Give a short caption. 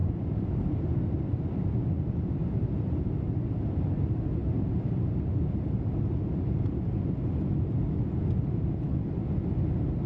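Steady cabin noise inside a Boeing 747-400 on final approach: engine and airflow rush, a dense low rumble that holds even.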